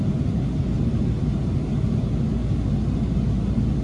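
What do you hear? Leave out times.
Steady low rumble inside a Washington Metrorail Breda 2000-series railcar, with an even level throughout.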